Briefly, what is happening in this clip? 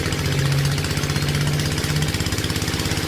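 Small DC hobby motor belt-driving a miniature water pump: two clicks.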